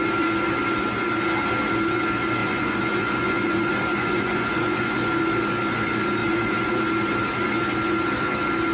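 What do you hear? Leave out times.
Milling machine running with a steady motor whine while an end mill is fed slowly into a wheel's lug hole, cutting a flat spot face.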